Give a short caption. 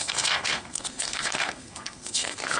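Magazine pages being turned and handled, a series of papery rustles and swishes.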